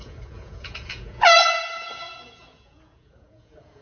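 Handheld air horn giving one sudden, loud blast about one and a half seconds in: a single steady blaring tone with many overtones that fades away over about a second.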